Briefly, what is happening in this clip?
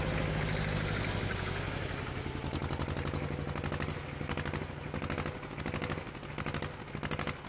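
Vintage tractor engines running as tractors drive past one after another, with a rapid knocking firing beat that grows louder as they come closer.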